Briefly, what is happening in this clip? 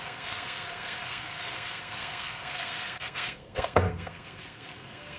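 A pancake frying and sliding around in a frying pan as the pan is shaken back and forth over a gas burner, a grainy scraping hiss.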